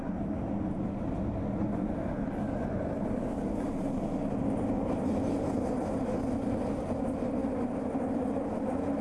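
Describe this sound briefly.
Fukuoka City Subway Nanakuma Line linear-motor train running through a tunnel, heard from inside its rear cab.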